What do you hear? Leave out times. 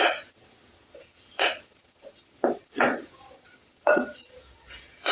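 Light, irregular clinks against a glass mixing bowl, about nine in all, as dry gram flour and spices are stirred in it. Some clinks ring briefly.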